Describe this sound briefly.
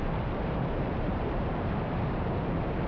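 Wind rushing over a wingsuit-mounted camera's microphone during a wingsuit flight at speed: a loud, steady, deep rush that never lets up.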